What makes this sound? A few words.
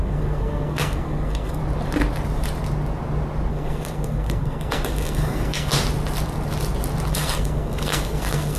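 plastic bag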